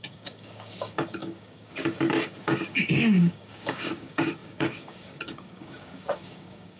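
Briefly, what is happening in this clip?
Scattered light clicks and taps at an irregular pace.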